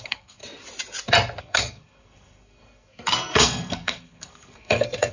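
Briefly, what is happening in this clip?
Irregular knocks of a kitchen knife cutting through a white onion on a cutting board.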